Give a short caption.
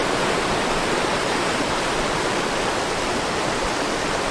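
Steady rush of flowing river water.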